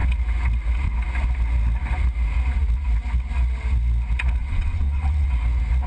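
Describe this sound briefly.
1991 Range Rover Classic's V8 running at low speed as the truck crawls over a rocky off-road trail: a steady low rumble with scattered sharp knocks and rattles.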